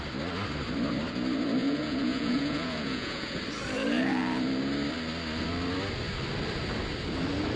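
Dirt bike engine revving up and down over and over while riding, with a steady rush of noise underneath. A sharper rising rev comes about three and a half to four and a half seconds in.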